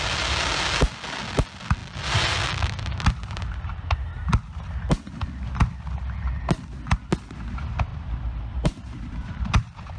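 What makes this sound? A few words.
fireworks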